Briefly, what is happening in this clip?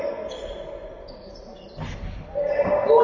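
Basketball dribbled and bouncing on a sports-hall floor during play, repeated short knocks, with indistinct shouts from players and the bench echoing through the large hall.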